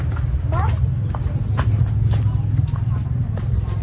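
Footsteps on a path littered with dry leaves and banana-plant debris: irregular crunches and snaps over a steady low rumble.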